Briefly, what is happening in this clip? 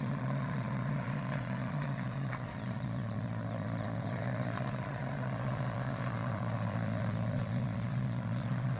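WDM3A diesel locomotive's ALCO V16 engine working hard, a steady low drone with rail noise that grows gradually louder as the train approaches.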